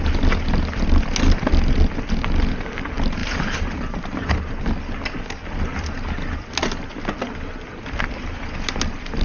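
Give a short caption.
Mountain bike rolling over a dirt and rooty trail: a steady low rumble of wind buffeting the microphone and tyres on dirt, with scattered sharp clicks and rattles from the bike jolting over bumps.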